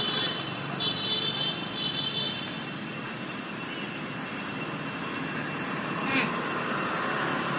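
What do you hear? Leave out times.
Forest ambience: a steady high-pitched hum and a low background rumble.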